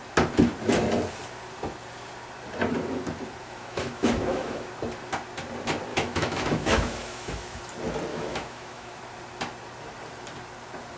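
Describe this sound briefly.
Ski waxing iron being drawn along a ski base, melting in base prep wax, with intermittent sliding scrapes and knocks of the iron and ski against the bench.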